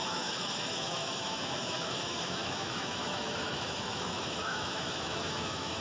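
A steady, even rushing noise that keeps the same loudness throughout, with no clear pitch or rhythm.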